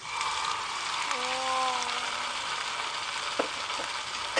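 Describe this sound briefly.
A few sharp clicks.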